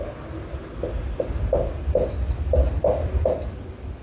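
Marker pen writing on a whiteboard: a string of faint, short strokes, about a dozen, that stop about three and a half seconds in.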